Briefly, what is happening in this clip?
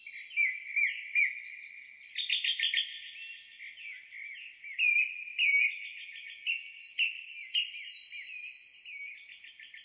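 Several songbirds singing at once without a break: high chirps, rapid trills and downward-sliding whistled phrases overlapping one another.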